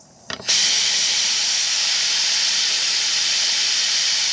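Compressed air hissing out through a Schrader valve as a hand-held dial pressure gauge bleeds air from the truck's suspension leveling air bags. A short click under half a second in, then a loud, steady hiss.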